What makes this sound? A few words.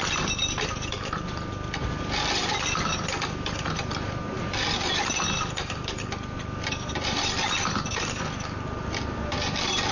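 kinetic sculpture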